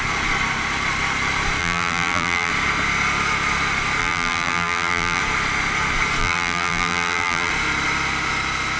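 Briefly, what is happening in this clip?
Can-Am ATV engine running on a dirt trail, its pitch rising and falling as the throttle opens and eases off, with a few sharp thumps from the ride over bumps.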